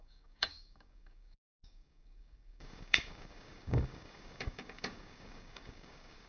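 Gas stove burner being lit: a few sharp clicks about half a second in, then a loud click, and the gas catching with a low soft whoomp. The burner then hisses steadily with a few small ticks.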